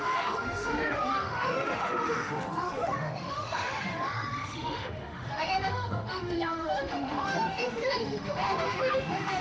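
Overlapping chatter of many voices, children among them, with no single speaker standing out.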